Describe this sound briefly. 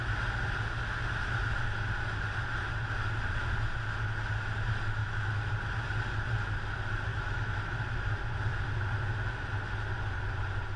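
Steady road noise of a car driving at speed: a low rumble of wind and engine with a hiss of tyres on asphalt, heard from a camera mounted on the outside of the car.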